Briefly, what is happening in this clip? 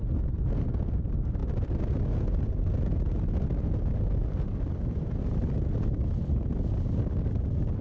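Heavy wind buffeting on the microphone as a bass boat runs at speed across open water, with the outboard motor and the hull on the water underneath.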